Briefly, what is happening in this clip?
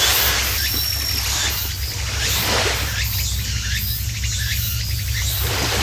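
Insects chirping outdoors, with a high, thin, steady trill that starts and stops several times, over a steady low hum.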